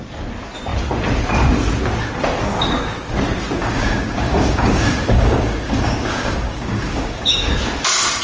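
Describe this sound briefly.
Longsword fencing bout in an echoing hall: footwork and thuds on a wooden floor, with several sharp sword strikes spread through.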